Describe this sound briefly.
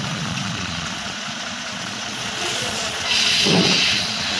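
Diesel engine of a tipper truck running with its body raised for unloading.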